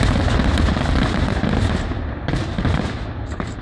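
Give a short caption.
Dense barrage of aerial firework shells bursting in rapid succession, with overlapping booms and crackling.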